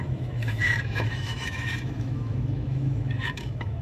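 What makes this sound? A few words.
bird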